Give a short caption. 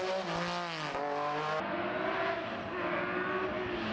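Historic rally cars driven hard through a stage, one after another, their engines revving up and falling away again and again through gear changes and corners.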